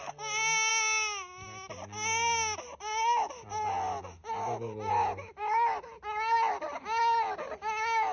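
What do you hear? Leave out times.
A young baby crying hard.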